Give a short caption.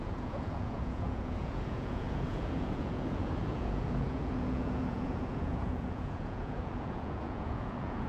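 City street traffic: a steady rumble of cars and taxis driving and idling.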